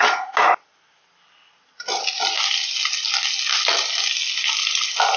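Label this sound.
frying pan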